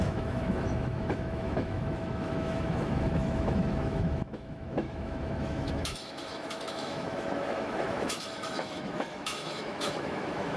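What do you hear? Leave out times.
Moving diesel-hauled train heard from an open coach window behind a BDZ Class 07 'Ludmilla' locomotive: wheels clicking and knocking over rail joints.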